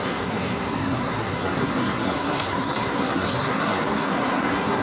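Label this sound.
camera shutter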